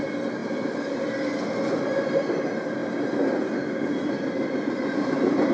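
Union Pacific freight train rolling past, a steady noise of cars on the rails.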